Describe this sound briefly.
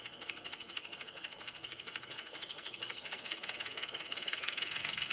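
Wig-Wag triple inline model engine running on compressed air, its three cylinders' exhaust making a rapid, even chuff chuff with a high air hiss.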